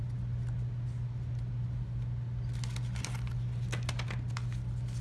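Wax-paper wrapper of a pack of baseball cards crinkling and tearing, with many short, crisp crackles starting about halfway through, over a steady low hum.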